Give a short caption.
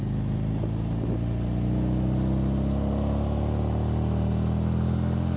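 MGA sports car's four-cylinder engine running under way.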